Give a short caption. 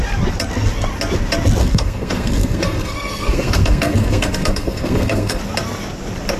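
A 4x4 vehicle crawling slowly over a rocky off-road trail. The engine runs low throughout, under frequent sharp clicks and knocks from rocks and gravel under the tyres and rattling in the vehicle.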